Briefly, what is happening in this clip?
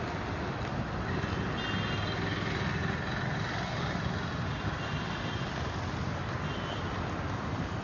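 Busy road traffic: vehicle engines and tyres running steadily, with short horn toots several times.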